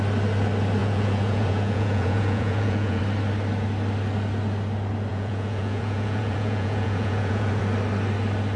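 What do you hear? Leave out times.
Kitchen extractor hood fan running with a steady hum and rushing air.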